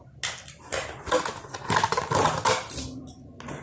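A toy's plastic blister pack and cardboard backing being opened by hand: a string of irregular sharp clicks and crackles.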